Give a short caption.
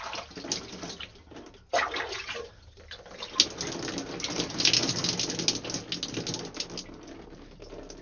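Water being poured and splashed in irregular spells.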